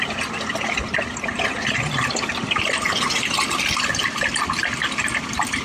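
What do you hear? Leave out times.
RV black-tank waste water gurgling and trickling through a corrugated sewer hose, with many small pops, as the hose is squeezed along its length to help the flow.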